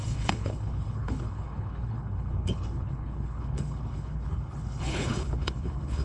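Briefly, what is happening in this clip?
Scattered clicks and scrapes of camp gear being handled, over a steady low rumble.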